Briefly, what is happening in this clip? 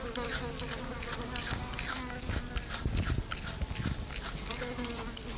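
A Tasmanian pademelon chewing a piece of apple.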